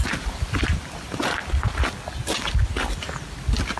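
Footsteps on gravel at a walking pace, about two steps a second.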